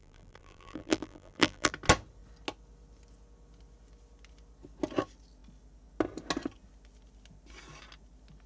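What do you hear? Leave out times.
Scattered clicks and knocks of hard plastic on a wooden desk as hands handle a two-part RJ45 network cable tester and a Cat5/Cat6 patch cable: the plugs come out of the tester, the tester is set down and the cable is laid out.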